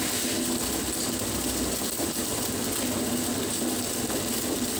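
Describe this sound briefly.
A root decoction at a rolling boil in a stainless steel pot: steady bubbling with many small pops.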